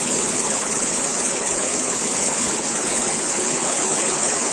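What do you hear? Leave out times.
Richpeace computerized multi-needle quilting and embroidery machine running, its long row of needles stitching together in a steady, even mechanical noise.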